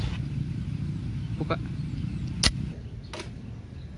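Low rumbling background noise, a single sharp click a little past halfway, then the background turns quieter.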